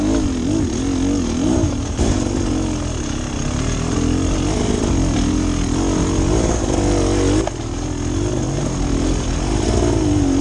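Beta Xtrainer 300 two-stroke single-cylinder dirt bike engine, revving up and down over and over as the throttle is worked on a rocky trail.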